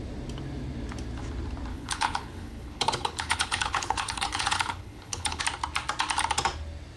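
Typing on a computer keyboard: a brief couple of keystrokes about two seconds in, then two quick runs of key presses with a short pause between them.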